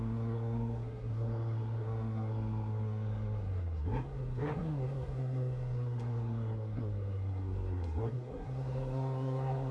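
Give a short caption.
Honda EG Civic's engine heard from inside the cabin, driven hard on track. The engine climbs slowly in pitch under acceleration and drops sharply at several gear changes.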